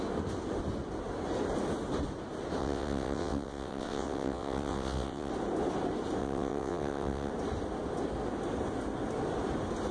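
R68 subway car running at speed through a tunnel, heard from inside the car: a steady loud rumble with faint clicking from the wheels over the rails.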